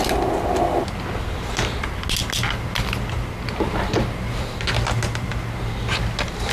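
Scattered light clicks and taps of plastic and small parts being handled inside an opened laptop, with a few quick clusters of clicks. A faint hum stops about a second in.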